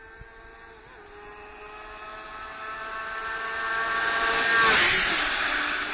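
A motorcycle engine at high revs approaching, growing steadily louder, then rushing past close about four and a half seconds in, its note dropping in pitch as it goes away.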